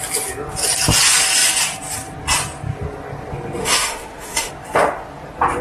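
Crinkling plastic packaging and handling of a small plastic phone clamp: a longer rustle about half a second in, then shorter rustles and two sharp clicks.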